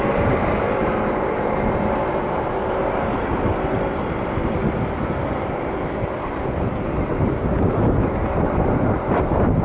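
Wind rushing over a bike-mounted action camera's microphone while riding, mixed with car traffic passing on the road alongside. The wind buffets harder in uneven gusts from about seven and a half seconds in.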